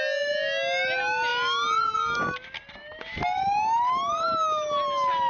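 Two handheld megaphones sounding their siren settings: two wailing tones sweep up and down over a couple of seconds each, overlapping and out of step. About two and a half seconds in they briefly drop away, then come back in with a sharp click.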